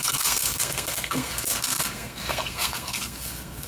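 Paper and card being handled over tissue paper: a run of crisp rustles and light taps in the first two seconds, then quieter, sparser rustling.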